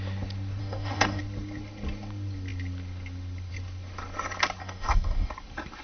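Cardboard blister card and plastic blister packaging of a diecast toy car being handled: a click about a second in, another near two seconds, and a cluster of light clicks and rustles near the end, over a steady low hum.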